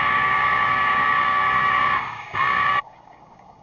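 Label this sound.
buzzing drone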